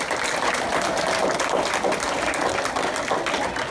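Audience applauding, with many hands clapping steadily throughout.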